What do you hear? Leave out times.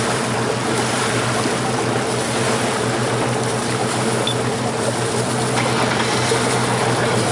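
Tall-ship schooner's auxiliary engine running at low power with a steady low hum while it manoeuvres in to dock, under a broad rush of wind and water.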